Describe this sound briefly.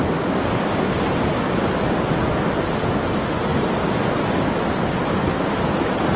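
Clear mountain river rushing steadily over stones and pebbles, a constant, even wash of water.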